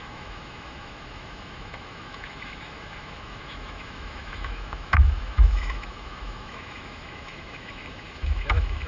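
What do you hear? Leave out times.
Sounds of a paddled boat under way: a quiet wash of water along the hull, broken by a few sharp knocks and low thumps.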